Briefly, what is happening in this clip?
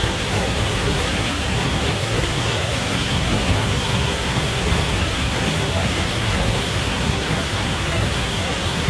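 A waterfall plunging into a churning pool: a steady, unbroken rush of falling water.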